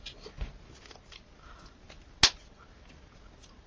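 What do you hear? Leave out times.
Scattered small clicks and taps over a steady hiss.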